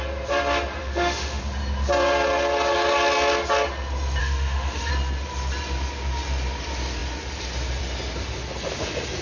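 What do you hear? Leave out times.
Air horn of an approaching freight train's SD70M-2 diesel locomotives.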